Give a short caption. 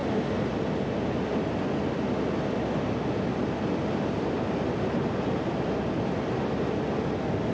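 Steady engine and airflow noise inside an aircraft cabin in flight: an even rushing drone with a faint steady hum, unchanging throughout.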